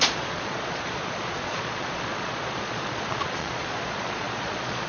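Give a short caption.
A machete chopping at branches and stems: a handful of sharp strokes, mostly in pairs.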